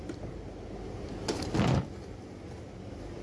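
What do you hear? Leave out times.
Kitchen counter work: scattered knocks and clatter as a wooden cutting board, a metal slicer and vegetables are handled and set down, two sharp knocks the loudest, over a steady low hum.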